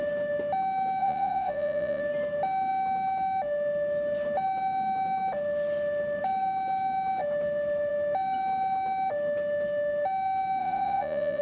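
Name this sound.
level crossing alarm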